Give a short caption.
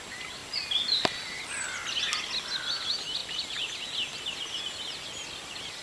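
Songbirds singing.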